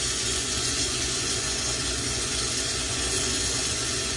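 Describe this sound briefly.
Lampworking bench torch burning, a steady hiss from the flame as glass is worked in it, with a steady low hum underneath.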